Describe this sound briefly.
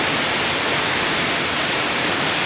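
Steady, loud machinery noise of a running toilet paper production line: the rewinding machine, the roll-cutting saw and the conveyor together.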